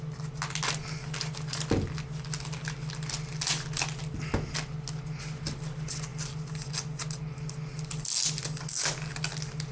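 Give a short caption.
Hands handling trading cards and hard clear plastic card holders.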